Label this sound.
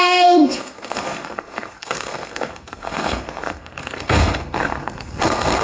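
plastic bag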